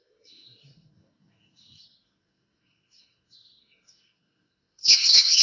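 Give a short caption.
Rose-ringed (Indian ringneck) parakeet calling.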